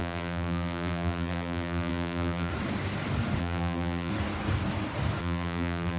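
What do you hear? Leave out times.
Steady din of an indoor swimming hall during a butterfly race: swimmers splashing, under the noise of the spectators.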